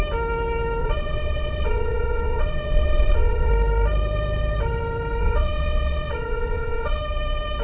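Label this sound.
siren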